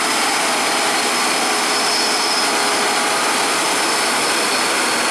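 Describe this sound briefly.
Diesel engine of a loaded Hino truck labouring steadily as it climbs a steep hairpin bend in low gear, a constant, even noise with no clear changes.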